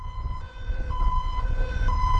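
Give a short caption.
Emergency vehicle sirens in three cut-together passes. First comes a low pulsing sound under traffic noise.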